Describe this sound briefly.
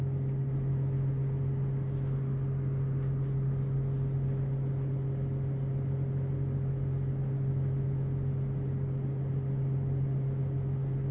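Class 175 diesel multiple unit heard from inside the passenger carriage: a steady low drone from its diesel engine.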